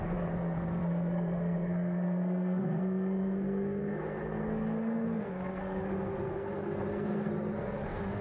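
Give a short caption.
Yamaha XJ900N inline-four motorcycle engine running hard, its note rising and falling with the throttle.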